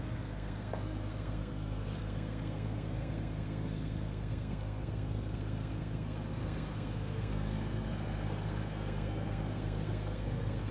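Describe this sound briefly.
Mini excavator's diesel engine running steadily, its hum shifting slightly in pitch as the hydraulics move the boom and bucket.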